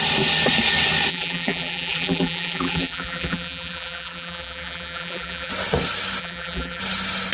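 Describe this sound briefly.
Breaded chicken wings frying in hot oil.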